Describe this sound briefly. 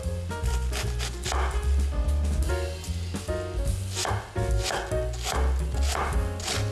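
Knife chopping vegetables on a cutting board.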